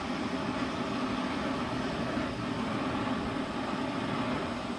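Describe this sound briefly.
Oxy-fuel cutting torch cutting steel.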